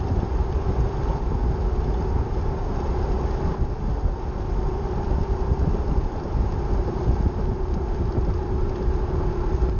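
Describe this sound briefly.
Vehicle driving at highway speed on pavement: a steady drone of engine and tyre noise.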